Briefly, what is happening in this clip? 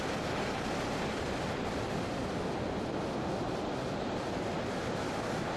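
Ocean surf breaking and washing up a sandy beach.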